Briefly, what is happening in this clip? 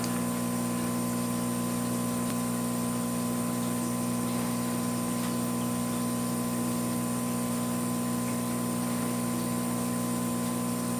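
Steady electrical hum with several overtones, unchanging throughout.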